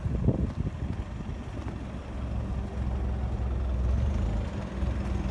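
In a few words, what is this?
minibus engine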